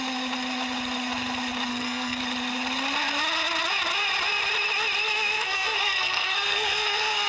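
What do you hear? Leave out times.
Traxxas Jato RC truck's small nitro engine running at speed.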